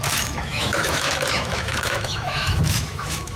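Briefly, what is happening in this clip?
Stainless slotted ladle clinking and scraping against a metal wok and a mesh strainer as fried crab claws are scooped and transferred, the hard shells clattering.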